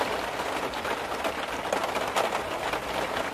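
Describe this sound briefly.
Heavy rainstorm: a dense, steady rush of rain with many sharp taps of drops striking nearby surfaces.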